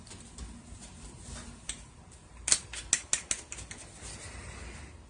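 A quick run of about half a dozen sharp clicks a little under two and a half seconds in, over faint scraping, as a knife and hands work a PVC pipe piece whose end is filled with partly hardened Bondo.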